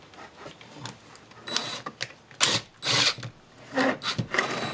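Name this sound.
impact driver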